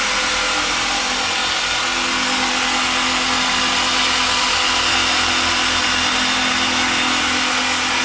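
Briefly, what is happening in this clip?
Hand-held machine polisher with a soft finishing pad running steadily on car paint, working damp finishing compound until the water and paste are polished off. Its motor holds a steady hum.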